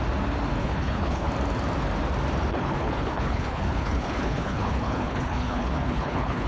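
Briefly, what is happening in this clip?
Steady, even hum of city road traffic heard from high above the street, with a few faint brief high-pitched sounds late on.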